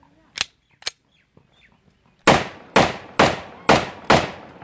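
.30 bore (7.62×25 mm Tokarev) steel pistol fired in single shots: two short clicks early on, then from about halfway in six sharp cracks in quick succession, about two a second.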